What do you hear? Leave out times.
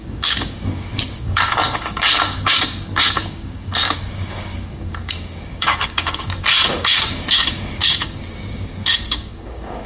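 Small hand ratchet clicking in short irregular runs as the bolts of the valley pan's end hold-down plate are snugged down.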